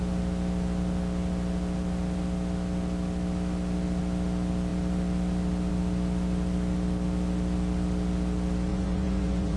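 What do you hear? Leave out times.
Steady electrical mains hum, a low drone with several overtones, over even hiss, unchanging throughout; no game or crowd sound stands out above it.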